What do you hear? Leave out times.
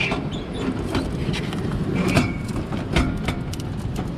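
Clatter at a drinks vending machine's delivery bin: the push-flap swinging and plastic bottles knocking as a hand pulls them out. There are many small clicks and knocks over a low rumble.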